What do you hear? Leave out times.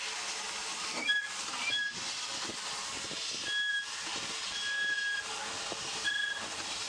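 Peckett No. 1438 steam locomotive on the move, heard from the brakevan behind it: a steady hiss of steam with scattered clicks.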